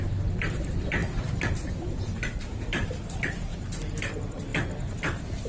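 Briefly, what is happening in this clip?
Goats chewing fodder.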